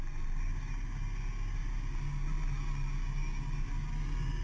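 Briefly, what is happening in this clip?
Motorcycle engine pulling away and accelerating through a turn.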